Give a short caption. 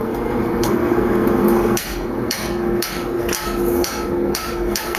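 Hand hammer blows on red-hot steel on an anvil, forging a blade.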